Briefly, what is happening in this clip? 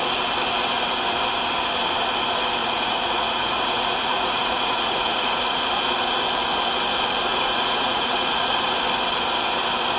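Power drill boring a Walter HSS twist bit dry, without lubrication, into a hardened spring-steel leaf spring. The motor starts suddenly with a steady whine.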